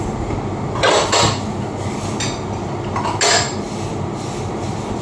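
Kitchen dishes and utensils clinking: two quick knocks about a second in and another about three and a half seconds in, each with a short ring, over a steady background hiss.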